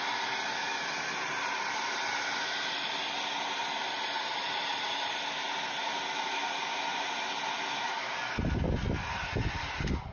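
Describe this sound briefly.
A small electric motor whirs steadily with an airy hiss, like a blower running.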